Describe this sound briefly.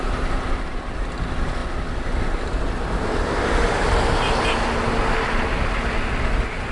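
Motorcycle riding steadily at road speed: wind rushing over the microphone on top of a steady engine hum and road noise.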